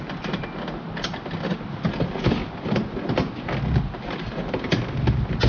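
Plastic center-console trim around a Porsche 987 Boxster's gear shifter being pried with plastic trim tools: scattered small clicks and scrapes, then one loud snap near the end as the trim's clips pop free.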